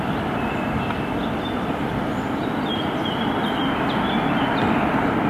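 A road vehicle passing, its engine and tyre noise swelling to a peak about four and a half seconds in and fading near the end, with birds chirping.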